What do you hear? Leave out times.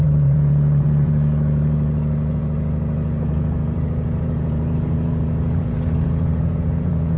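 Cummins M11 inline-six diesel of an International 9200 truck, heard from inside the cab, pulling through several manual gear changes.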